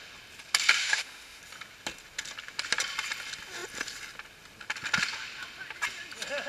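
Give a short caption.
Ice hockey play at ice level: skate blades scraping and carving the ice, with sharp clacks of sticks and puck.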